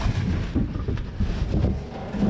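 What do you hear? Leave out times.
Rustling and crinkling of a plastic bag and bubble wrap, with scraping and dull thumps, as gloved hands pull a sheet-metal printer chassis out of its wrapping.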